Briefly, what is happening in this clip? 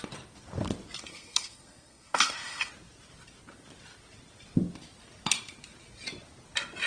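A metal spatula scraping and knocking on a metal baking tray as baked pastries are lifted off it, with a few clinks of plates. The sounds come in short separate scrapes and knocks.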